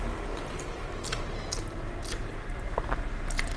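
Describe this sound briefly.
A person chewing mouthfuls of rice mixed with hilsa fish close to a clip-on microphone, with many short, sharp mouth clicks throughout.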